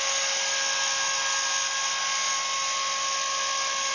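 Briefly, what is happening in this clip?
EXI 450 SE electric RC helicopter hovering: a steady, high-pitched whine from its motor and drive gears over the hiss of the spinning rotor blades, the pitch wavering slightly as it holds the hover.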